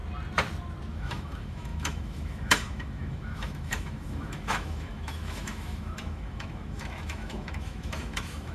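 Irregular sharp clicks and knocks of a screwdriver and the plastic and sheet-metal parts of an HP LaserJet M135a printer being handled during disassembly, the loudest about two and a half seconds in, over a low steady hum.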